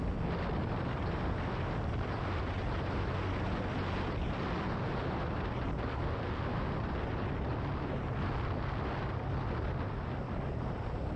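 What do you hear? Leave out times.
Benelli TNT 25's single-cylinder engine running as the motorcycle rides along, its pitch shifting a little now and then, under heavy wind noise on the microphone.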